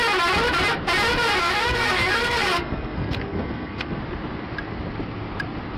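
Bus horn sounding for about three seconds with a warbling, wavering pitch, broken once briefly, over the steady rumble of the moving bus and wind.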